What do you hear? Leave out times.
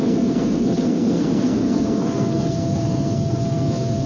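Gatling-gun strafing pass on a tank: a loud, steady roar of 30 mm cannon fire and shells bursting on the target, with a constant whine over it. It starts and stops abruptly.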